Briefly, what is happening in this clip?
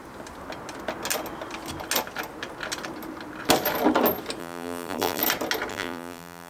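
Zinc-plated steel chain clinking and jingling in irregular bursts as it is handled and clipped onto a boat trailer's winch stand.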